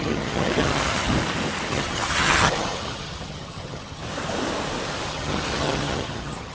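Wind rushing over the microphone, with surf washing on the beach beneath it; one louder rush peaks about two and a half seconds in.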